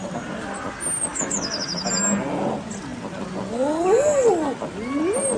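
Common eider drake calling twice in the second half, each call a cooing note that rises and then falls in pitch. A small songbird chirps high in the background early on.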